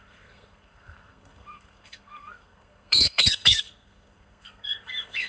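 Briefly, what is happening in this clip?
A parrot calling.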